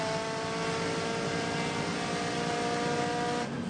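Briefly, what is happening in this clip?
Mitsubishi Lancer Evolution time-attack car's turbocharged four-cylinder engine, heard from inside the stripped race cabin at full throttle on a flying lap. Its pitch climbs again and again through the gears, falling sharply under braking and downshifts a few times before pulling up again.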